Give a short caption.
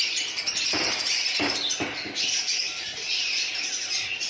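Budgerigars chirping, first in separate short bursts.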